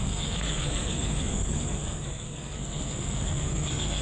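A steady, high-pitched drone of insects, such as crickets or cicadas, with a fainter pulsing trill a little lower in pitch.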